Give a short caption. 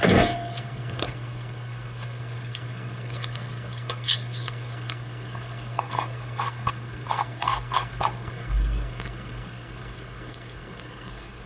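Hands handling a Kiev-6C medium-format SLR camera body and its accessories.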